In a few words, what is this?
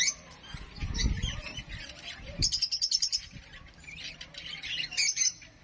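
parrot chick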